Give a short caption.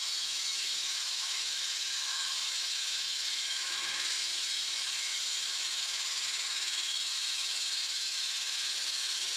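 Large circular head saw of a sawmill ripping lengthwise through a log on the carriage, a loud, steady, high-pitched sawing noise.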